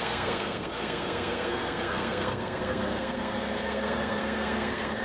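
Auto-rickshaw (tuk-tuk) engine running under way, heard from inside the open passenger cab, over a steady hiss of tyres on wet road. The engine note rises slightly in the second half.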